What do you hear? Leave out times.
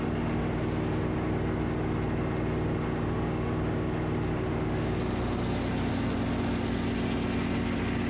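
Belt-driven Frick circular sawmill running with a steady low drone.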